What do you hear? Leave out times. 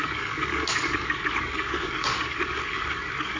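Homemade table tennis robot running: the small 80 RPM DC motor turns the ball-feed disc with a steady noisy whir.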